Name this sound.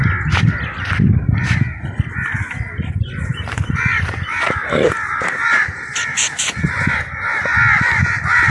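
birds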